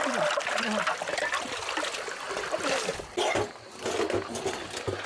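Water splashing and trickling as a metal cooking pot is dipped into a shallow stream and filled, with a brief louder noise about three seconds in.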